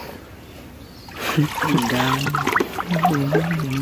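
Shallow water splashing and trickling as hands work in a plastic basket held in a muddy ditch. From about a second in, a low male voice joins, drawn out and wavering in pitch.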